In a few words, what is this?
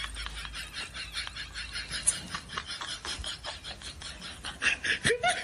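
laughter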